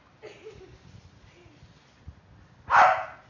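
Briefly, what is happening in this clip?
A bulldog barking in play over a soccer ball.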